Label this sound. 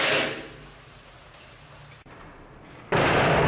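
air rifle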